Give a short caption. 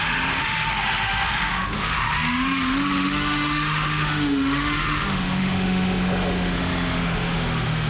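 BMW E36's M52B28 2.8-litre straight-six revving hard as the car drifts, its note climbing and dropping many times over, heard from inside the cabin. Tyres squeal throughout under the slide.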